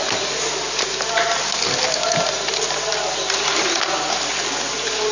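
Room tone of a hall between speakers: faint, indistinct voices and a low background, with scattered sharp clicks and knocks, the loudest a little past halfway.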